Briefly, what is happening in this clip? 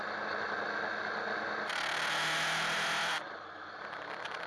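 KTM 1190 Adventure's V-twin engine running on the move, with steady wind and road noise.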